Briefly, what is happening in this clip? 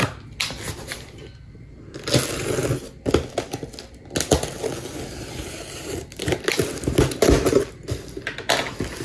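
Box cutter slicing through packing tape on a cardboard shipping box, and the cardboard flaps being handled and pulled open, in irregular scraping, tearing and crinkling stretches with sharp clicks.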